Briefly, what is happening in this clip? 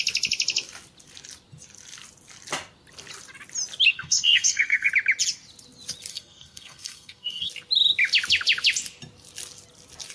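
Electric meat grinder's motor running steadily while mincing chicken, with a few bird chirps over it.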